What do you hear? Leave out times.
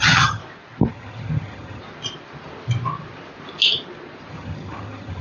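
Scattered knocks and clicks from handling a CRT TV's circuit board and soldering tools while a capacitor is being desoldered, about ten in all with quiet gaps between.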